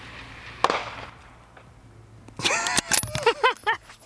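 The echo of a 6.5 Creedmoor bolt-action rifle shot dying away, then about a second in a single sharp metallic clack. Near the end a man's excited, wordless exclaiming.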